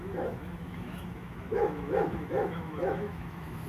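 A dog barking in quick runs of several barks, over a steady low hum.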